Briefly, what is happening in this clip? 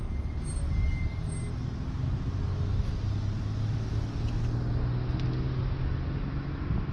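Street traffic: motor vehicles running and passing with a steady low engine rumble.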